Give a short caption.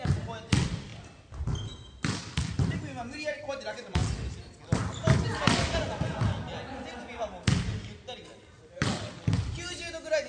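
Badminton rackets striking shuttlecocks and players' footfalls on a wooden gym floor, in quick irregular knocks through the whole stretch, with indistinct voices in the hall.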